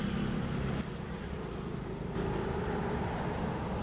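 Road traffic noise: a steady low rumble of passing vehicles that dips about a second in and picks up again a little past two seconds.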